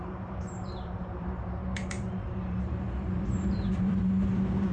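Two short, falling bird chirps over a steady low hum that grows louder toward the end, with a sharp double click about two seconds in.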